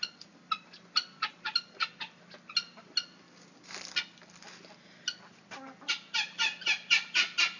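Chickens clucking in short repeated clucks. In the last couple of seconds the clucking speeds up to about four a second and grows louder.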